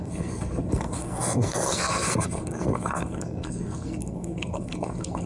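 A pug chewing a hard dog treat, with a few short crunches about a half to three seconds in.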